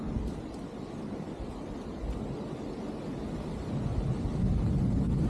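Wind buffeting the microphone outdoors, a low rumbling noise that grows stronger over the last couple of seconds.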